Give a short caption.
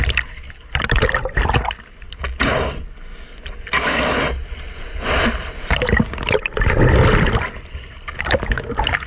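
Seawater lapping and splashing against a soft-top surfboard, heard close on a camera mounted on the board's nose: irregular splashes throughout over a steady low rumble.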